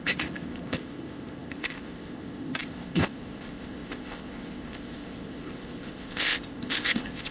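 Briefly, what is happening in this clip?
Scattered clicks and taps of hand tools and leather being handled on a steel bench plate.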